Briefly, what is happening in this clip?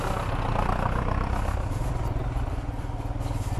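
Motorcycle engine running steadily under way, with wind and road noise over the microphone.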